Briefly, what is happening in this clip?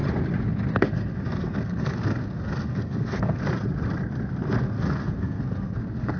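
Inside a car driving on a snow-packed, slushy road: steady engine and tyre noise, with scattered sharp clicks and ticks throughout.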